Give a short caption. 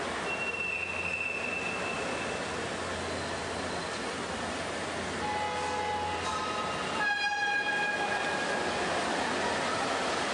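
Whistles on five-inch-gauge live-steam model locomotives sounding several times over a steady rushing hiss.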